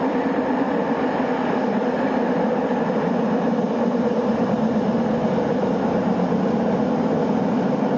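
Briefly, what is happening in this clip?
Subway train running steadily between stations through a tunnel, heard from inside the front car: an even, continuous rumble of wheels on rail and running gear.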